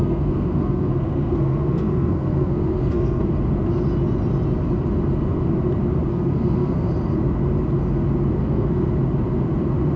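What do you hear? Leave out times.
Steady in-flight cabin noise of a Boeing 737-800 heard from a window seat beside the wing: the deep drone of its CFM56-7B turbofan engines and the rush of airflow past the fuselage, with a faint steady high whine.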